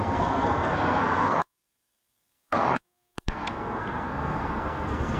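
Street traffic noise, a steady rush of passing cars, that drops out abruptly to dead silence twice for about a second.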